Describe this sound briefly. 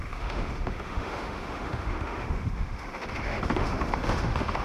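Wind buffeting the helmet-mounted action-camera microphone during a fast downhill run, with the Pivot Phoenix downhill bike's chain and frame rattling and knocking over trail bumps.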